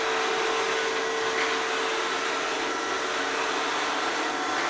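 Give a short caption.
Sencor SVC7020BK robotic vacuum cleaner running: a steady whir of its suction fan and brushes with a constant hum.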